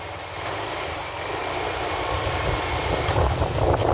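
Small motorcycle engine running and growing louder as it pulls away, with a low rumble and a steady rushing noise.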